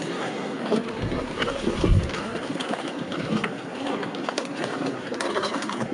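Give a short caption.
Steady rush of a shallow, rocky creek.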